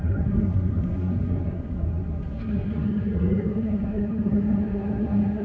If we dont sing along, we wont get caught...
(2 nice guys downstairs, Dusan) in spontaneous sing session